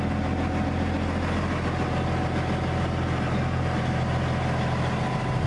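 Semi truck's diesel engine idling steadily; near the end it is heard from inside the cab.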